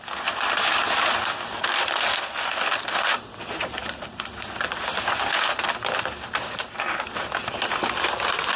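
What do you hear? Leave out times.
A large sheet of paper crinkling and crackling as it is handled and stuffed into a backpack, with the backpack's fabric rustling. The crackles come in uneven bursts.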